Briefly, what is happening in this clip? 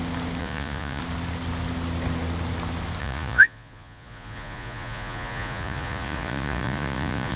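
Steady outdoor background noise with a low hum.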